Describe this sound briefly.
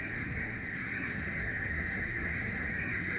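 BMW GS adventure motorcycle riding at a steady cruising speed: a continuous engine drone under a steady rush of wind over the microphone.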